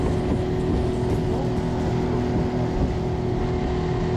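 Outboard motor running steadily at speed, its drone mixed with the rush of the wake and spray as the boat's hull cuts through choppy water.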